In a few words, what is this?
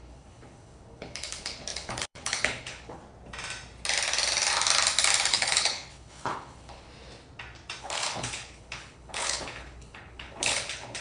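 torque wrench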